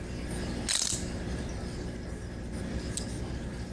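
Ruger 10/22 trigger sub-assembly with its new aluminium trigger being slid into the trigger housing: one brief sharp clack of the parts about a second in, then a faint small click near three seconds.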